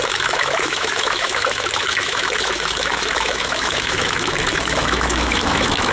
Rte d'Aix, Chindrieux, France - Bassin fontaine
Le bassin fontaine de la côte de Groisin, sauveur des cyclistes assoiffés. Construit en 1912 c'est l'année de la publication du "manifeste des bruits" par Luigi Russolo.